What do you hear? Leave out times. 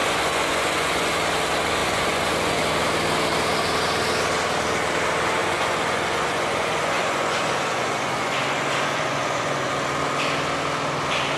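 Richpeace 20-head flat embroidery machine running at high speed (1200 RPM), a steady mechanical din of its stitching heads.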